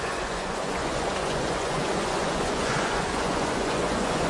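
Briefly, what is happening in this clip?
Steady rush of a fast-flowing stream running over rocks.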